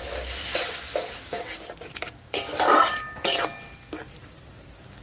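Long steel spatula stirring and scraping a wet spice paste in a metal kadai, over a sizzle that fades after a little water has gone into the hot masala. About two seconds in, the spatula clanks loudly against the pan a few times.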